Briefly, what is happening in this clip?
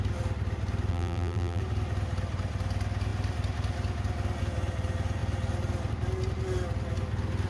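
Cub Cadet 782 garden tractor engine running steadily, with an even low pulse and no change in speed.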